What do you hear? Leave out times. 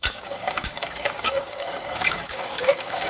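Steel tool bit cutting a turning vise screw on a makeshift lathe rig.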